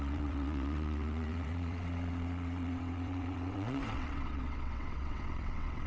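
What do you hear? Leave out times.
2006 MV Agusta F4 CC's 1078 cc inline-four engine running under way at low speed, its pitch climbing slowly as the bike gently accelerates.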